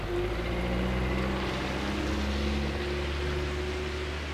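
Heavy diesel engine running at low, steady revs, growing louder about half a second in and easing off slightly toward the end.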